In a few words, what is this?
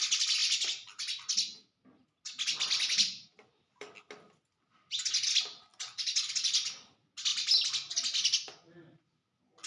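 sparrow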